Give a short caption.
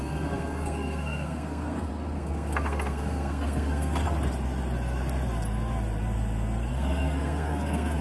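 Kubota SVL90-2 compact track loader's four-cylinder Kubota V3800 diesel running steadily as the machine works dirt.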